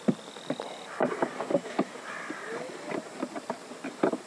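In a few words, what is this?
wood handling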